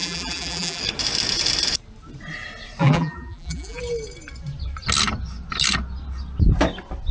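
Electric welding crackling for about two seconds and stopping abruptly, followed by a string of separate short metallic clicks and knocks from parts being handled.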